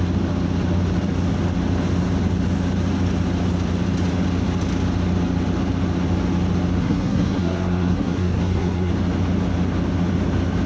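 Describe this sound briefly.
Diesel locomotive running steadily along the line, heard inside the cab with the side window open: a constant low engine drone mixed with train running noise.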